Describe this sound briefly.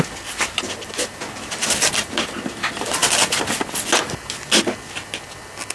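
Hobby knife cutting through a foam wing beside a motor plate.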